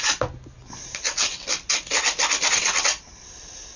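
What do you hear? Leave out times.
A metal hand file rasping a piece of cuttlebone in quick back-and-forth strokes, grating it to powder.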